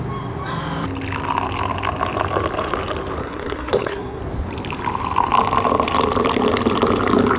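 Black tea poured in a thin stream from a glass teapot into small glass tea cups, trickling and splashing into the glass. It comes in two pours with a short break between them, and a light click about three and a half seconds in.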